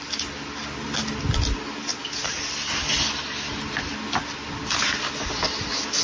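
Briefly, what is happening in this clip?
Paper pages of a coloring book being handled and turned by hand: soft rustles and light taps.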